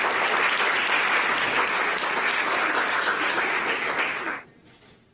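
Audience applauding, a dense spread of handclaps; it stops abruptly about four seconds in, leaving near silence.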